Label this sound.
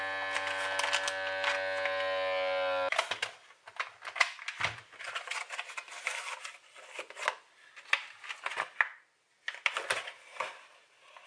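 vacuum sealer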